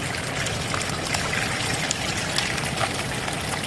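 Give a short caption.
Floodwater running and trickling steadily.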